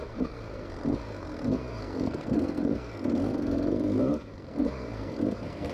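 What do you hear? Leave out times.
GasGas enduro dirt bike engine ridden off-road, its pitch rising and falling over and over as the throttle is worked.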